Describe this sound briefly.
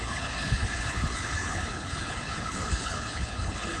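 South Eastern and Chatham Railway O1 0-6-0 steam locomotive pulling away, with a steady hiss of steam over a low rumble.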